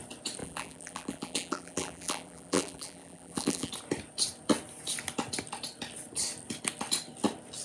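Handling noise close to the microphone: irregular clicks and crinkles, several a second, with no speech.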